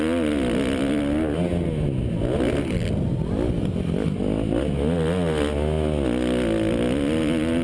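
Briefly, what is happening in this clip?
Motocross bike engine revving loudly.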